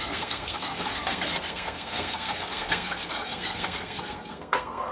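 Wire whisk stirring and scraping around a stainless steel saucepan of beef stock in quick, regular rasping strokes. It ends with a short knock near the end.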